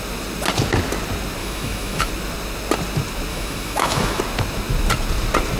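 Badminton rally: a series of sharp clicks as rackets strike the shuttlecock back and forth, mixed with footfalls on the court, the loudest hits about half a second in and about three and a half seconds in.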